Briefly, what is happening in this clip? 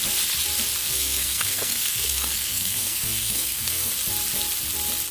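Netted pork roast sizzling steadily as it sears in hot oil in a grill pan.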